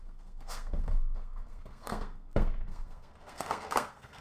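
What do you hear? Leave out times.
Trading card boxes and plastic wrappers being handled: irregular rustling with scattered taps and knocks.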